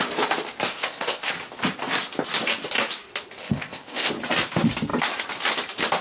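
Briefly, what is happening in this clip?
A glued-in, already-cracked curved LCD panel being pried and peeled off its frame by hand: dense, irregular crackling and snapping of adhesive and cracked glass, in quick runs with brief lulls.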